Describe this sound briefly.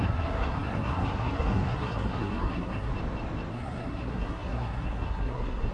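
Wind rushing over the camera microphone and road rumble from a moving bicycle.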